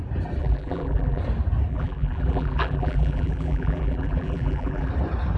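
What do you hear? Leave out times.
Passenger coaches of an express train rolling past close by: a steady rumble of wheels on the rails, with sharp clicks as the wheels cross rail joints.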